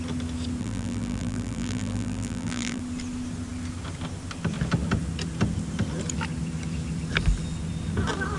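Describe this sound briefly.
Bass boat's electric trolling motor running with a steady low hum.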